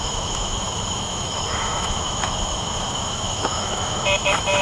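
Crickets chirping in a steady, unbroken high-pitched chorus. Near the end, two short beeps sound over it.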